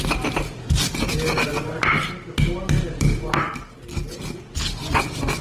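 Stone pestle pounding and crushing garlic cloves and candlenuts with spices in a flat stone mortar: crunching and grinding as the cloves break, with a run of sharp knocks about one and a half to three and a half seconds in.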